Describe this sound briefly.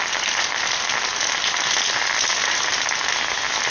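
Rain hitting an umbrella held over the camera: a loud, steady, static-like pattering.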